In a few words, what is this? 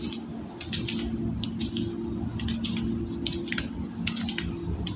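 footsteps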